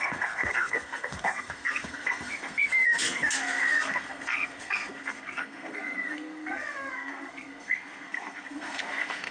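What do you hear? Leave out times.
Litter of 19-day-old Staffordshire Bull Terrier puppies whimpering and squeaking.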